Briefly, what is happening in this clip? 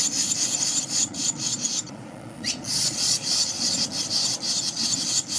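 Barn swallow nestlings, about two weeks old, giving a dense, raspy chorus of begging calls as they gape for food from a parent at the nest.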